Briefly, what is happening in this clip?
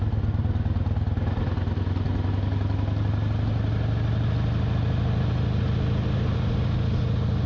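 Custom motorcycle engine running steadily at cruising speed, heard from the rider's seat, with an even hum and no gear changes.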